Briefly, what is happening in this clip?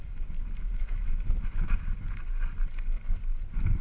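Mountain bike descending a bumpy dirt trail at speed: tyres rumbling over the ground, the frame and components rattling with frequent knocks, and a steady low rumble on the microphone.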